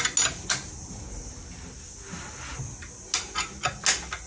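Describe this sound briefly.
Ford Transit 2.2 diesel engine being turned over by hand with a wrench on the crankshaft bolt, giving irregular metallic clicks and clinks from the tool and the new timing chain and sprockets. The crank is being rotated a few turns after the locking pins were pulled, to check that the timing lines up again.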